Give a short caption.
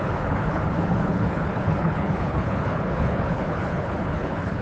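Aerial fireworks shells bursting in a dense barrage, their booms blending into a steady rumble.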